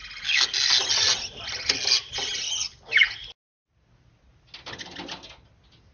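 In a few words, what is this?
budgie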